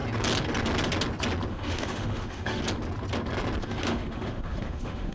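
Loud wind buffeting the microphone over the rumble of a dog-drawn, rubber-tired training cart rolling on a gravel trail, with frequent clicks and rattles.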